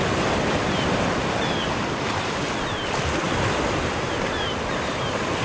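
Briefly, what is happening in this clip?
A steady rushing noise.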